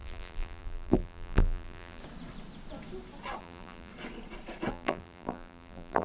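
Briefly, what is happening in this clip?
Food being handled on a wooden table: soft rubbing of hands working dough and chicken.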